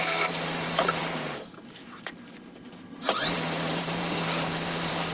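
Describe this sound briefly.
Wood lathe motor humming steadily while a turning gouge cuts a spinning wood-and-epoxy-resin blank, in irregular stretches of scraping, hissing cuts.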